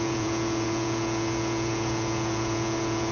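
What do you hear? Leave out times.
Fisher light aircraft's engine and propeller droning steadily at cruise power, heard from inside the cockpit. The pitch holds level throughout, over a hiss of rushing air.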